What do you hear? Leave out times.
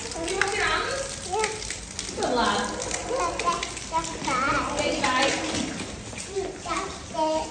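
A toddler babbling and calling out while playing in water, with water running and spattering onto a concrete floor.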